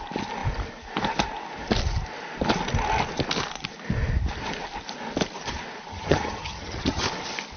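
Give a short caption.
Electric mountain bike climbing a rocky trail, its tyres rolling and knocking over loose stones with an irregular clatter of impacts and rattling from the bike.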